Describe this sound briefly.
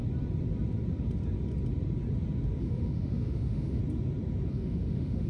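Cabin noise of an Airbus A321neo in flight, heard from a rear window seat: a loud, steady low rush of airflow and its CFM LEAP-1A engines.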